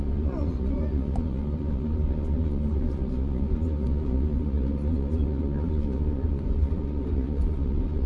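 Cabin noise of an Airbus A320neo taxiing: the engines at taxi power give a steady low rumble with a few constant hums over it.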